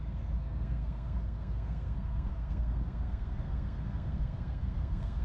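Low, steady rumble of diesel freight locomotives approaching a grade crossing.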